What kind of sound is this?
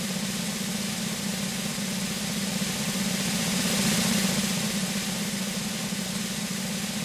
18 Long Drum Roll
A 60-second long drum roll, taken by Bobby Morganstein Productions. Take the plunge.
Sound ID is: 564206
Drum-Roll, drum, Bobby, 564206, drums, long, kick, 60-second, percussion, roll, snare, Morganstein